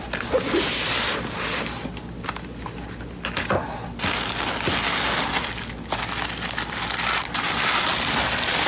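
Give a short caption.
Crumpled kraft wrapping paper rustling and crinkling as hands dig through it, in irregular surges with sharp crackles.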